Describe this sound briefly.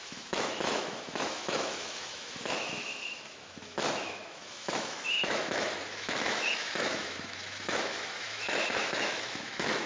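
Aerial fireworks display.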